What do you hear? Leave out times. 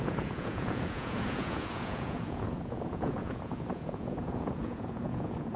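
Surf breaking and washing on a sandy beach, with wind buffeting the microphone in a steady low rumble.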